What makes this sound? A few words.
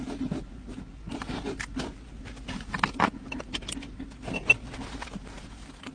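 pen on paper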